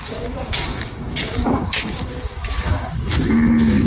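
A cow moos once, briefly, near the end, over the steady rhythm of footsteps on a dirt road.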